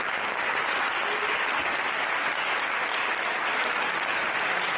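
Audience applauding steadily after a choir performance, a dense even patter of many hands clapping.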